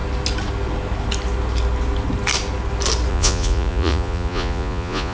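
Crisp crunching bites and chewing of raw vegetable: a series of short sharp crunches, the loudest about halfway through, over a steady low hum.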